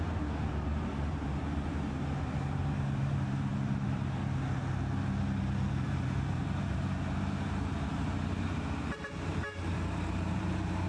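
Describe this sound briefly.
Mitsubishi Fuso truck's diesel engine running steadily as it climbs a steep hill, growing louder as it nears, with other road traffic around it.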